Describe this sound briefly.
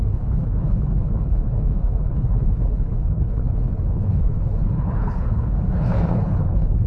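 Car driving along a road at steady speed: a continuous low rumble of engine, tyres and wind.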